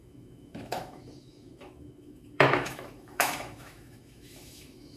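A cardboard drink carton and a glass jar handled on a kitchen counter: a light knock, then two sharp knocks about two and a half and three and a half seconds in as the carton is set down and capped after pouring.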